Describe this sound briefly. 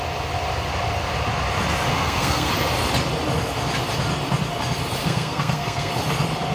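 A twin-engined DD51 diesel locomotive hauling a freight train past, its engines droning under a rising and falling rumble.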